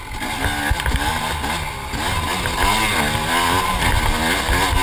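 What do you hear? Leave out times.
KTM dirt bike engine running under way, revving up and down through the gears.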